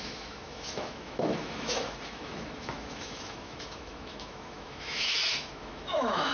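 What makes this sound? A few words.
snort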